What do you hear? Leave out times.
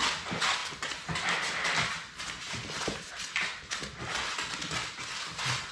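Labrador puppies' claws clicking on a hard wood floor as they walk and scamper about, in many quick irregular taps.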